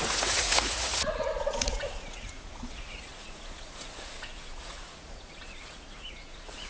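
A wild turkey gobbler gobbles once, about a second in, just after a rush of noise cuts off abruptly. Faint chirps follow.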